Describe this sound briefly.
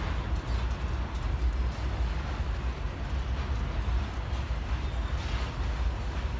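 Double-stack intermodal freight train's container cars rolling past: a steady low rumble and clatter of steel wheels on the rails, with a few brief higher rattles.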